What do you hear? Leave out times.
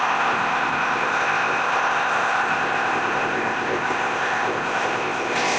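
A boat's inboard engine running steadily under way, heard from the deck.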